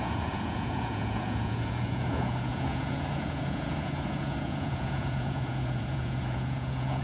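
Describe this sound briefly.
Engines of a Volkswagen Amarok and a Toyota Land Cruiser pickup running hard at steady high revs, straining against each other through a tow strap, with tyres spinning in loose dirt.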